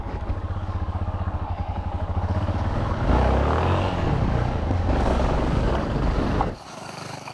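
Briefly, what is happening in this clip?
A motorcycle engine.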